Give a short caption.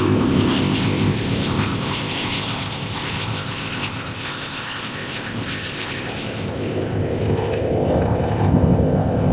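Single-engine floatplane flying past, its engine and propeller making a loud, steady drone whose pitch slowly shifts as it passes.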